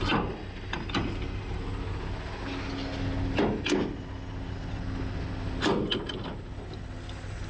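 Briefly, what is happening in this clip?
Semi-trailer landing gear being wound up with its hand crank: irregular sharp metal clanks from the crank handle and landing-gear gearbox, about eight of them, over the steady hum of an idling diesel truck engine.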